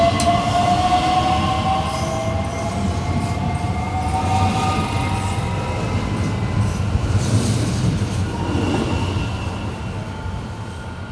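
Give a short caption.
Two coupled DB Class 442 (Bombardier Talent 2) electric multiple units pulling away, their traction drive whining up in pitch as they accelerate, over the rumble of the wheels. The sound fades as the train draws off.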